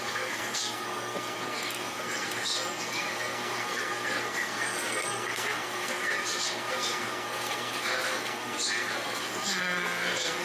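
Steady electrical hum of a small eatery's appliances, with scattered short crackles as crispy fried empanadas are bitten and chewed.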